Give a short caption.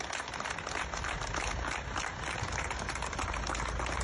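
A small crowd clapping steadily, many scattered hand claps overlapping, with a low rumble underneath.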